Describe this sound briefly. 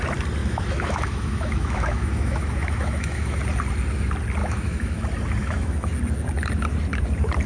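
Muddy floodwater draining down a partly cleared storm drain, with a steady low rushing rumble and scattered small splashes and clicks as a bare foot stirs the water over the grate.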